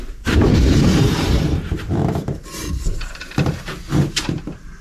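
Wooden shoji screen sliding open along its track: wood rubbing on wood for about a second, starting just under half a second in, followed by a few light knocks.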